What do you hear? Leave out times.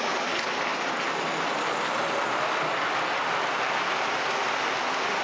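O gauge model trains running round the layout.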